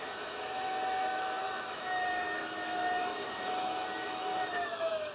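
Electric high-speed floor burnisher running with a steady high whine that swells and eases as the pad works the floor. About four and a half seconds in, the motor winds down and its pitch falls steadily.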